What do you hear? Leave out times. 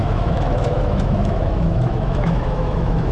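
Steady din of a busy street market: traffic noise mixed with a murmur of voices.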